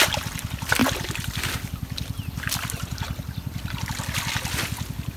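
Water splashing and dripping in short bursts as a mesh fishing net is worked through a weedy pond, over a steady, rapid low chugging of an engine. The sound drops out briefly near the end.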